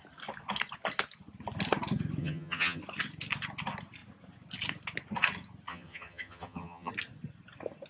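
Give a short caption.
Long-tailed macaque chewing food held to its mouth.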